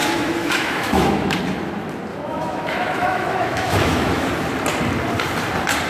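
Ice hockey play in an arena: several sharp knocks of the puck and sticks against the boards, the loudest about a second in, with voices calling out across the rink.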